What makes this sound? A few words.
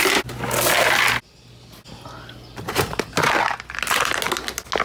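feed pouring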